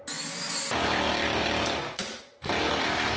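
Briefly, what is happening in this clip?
Cordless drill driving screws into plywood in several short runs, its motor pitch wavering as it runs. A few light clicks and taps come first.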